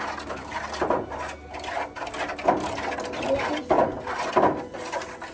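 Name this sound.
stirring stick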